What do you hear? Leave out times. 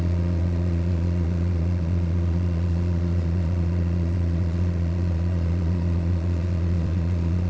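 Fendt 926 Vario tractor's six-cylinder diesel engine running steadily under load, heard from inside the cab.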